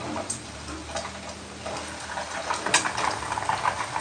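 Imitation crab sticks frying in a small saucepan of hot oil: scattered pops and crackles that grow busier about two seconds in.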